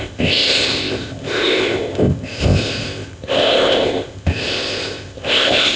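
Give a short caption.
A person blowing up a big 24-inch balloon by mouth.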